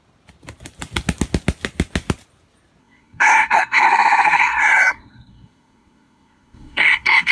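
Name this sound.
rooster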